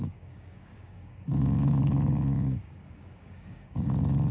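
Black Shiba Inu growling in low, rattling rumbles while being petted: the end of one growl at the start, then two long growls of over a second each. It is an affectionate growl, not an angry one.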